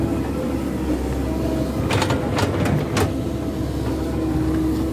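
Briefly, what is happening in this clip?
Doosan DX140W wheeled excavator's diesel engine running steadily as the machine drives and works its arm.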